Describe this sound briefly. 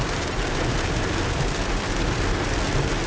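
Steady rain falling on a car, mixed with the low road noise of the car driving on a wet road, heard from inside the cabin.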